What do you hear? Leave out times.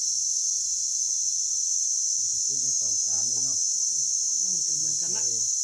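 Steady, high-pitched drone of insects in the forest.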